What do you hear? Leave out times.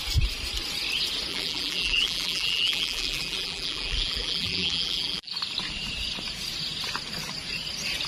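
Insects drone steadily, with short bird chirps scattered through it. Light clicks and rustles come from the mesh shrimp trap being handled and shaken out over a bucket.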